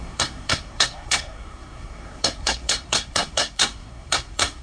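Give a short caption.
Small hammer tapping small nails into a thin wooden screen frame, in quick light strikes.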